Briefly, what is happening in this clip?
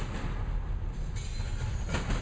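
Union Pacific intermodal freight train's double-stack container well cars and trailer-carrying flatcars rolling past: a heavy low rumble with repeated clickety-clack of wheels over rail joints.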